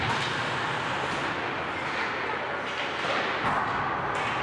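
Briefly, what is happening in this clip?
Ice hockey game in play: skates, sticks and puck on the ice, with several sharp clacks and thuds over a steady noise from the rink.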